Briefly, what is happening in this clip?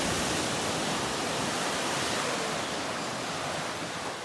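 Ocean surf washing in on a beach: two long swells of wave noise.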